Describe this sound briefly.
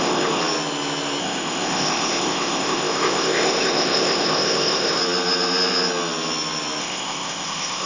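Tricopter's three electric motors and propellers whining steadily, heard from a camera mounted on the craft, the pitch sagging and rising again several times as the throttle changes.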